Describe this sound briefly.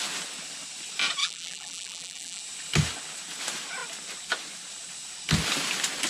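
A machete chopping into woody vines and brush.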